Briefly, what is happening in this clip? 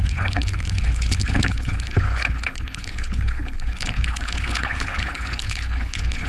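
Water rushing and splashing past a 29er skiff's hull as it sails fast in strong wind, with wind buffeting the bow-mounted action camera's microphone as a heavy low rumble. Sharp hits of spray strike the camera throughout, and the rush of water swells and fades as the boat moves through the waves.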